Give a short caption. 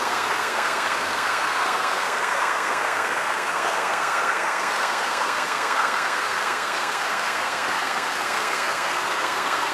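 Steady street traffic noise: cars passing and a battery-powered streetcar rolling along its track.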